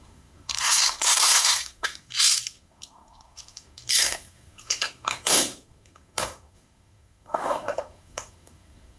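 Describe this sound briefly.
Crinkling, clicking and rustling of plastic as small toys, charms and a plastic bag of foam beads are handled and set into a bowl of slime.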